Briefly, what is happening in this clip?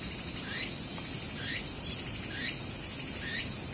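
A dense, high-pitched chorus of cicadas buzzing steadily.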